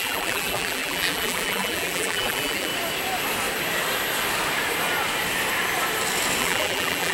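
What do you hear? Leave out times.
A steady, even background rush with indistinct murmuring voices, no single sound standing out.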